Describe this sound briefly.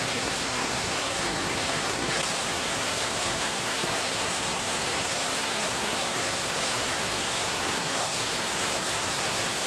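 Water pouring over the tiered cascades of the Kuang Si waterfalls: a loud, steady rush.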